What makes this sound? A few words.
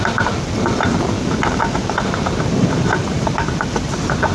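oil filter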